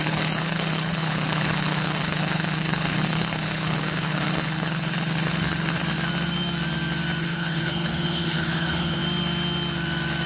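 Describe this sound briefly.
Small multirotor drone's electric motors and propellers whirring steadily, with a high whine that steps up and down in pitch now and then as the throttle changes.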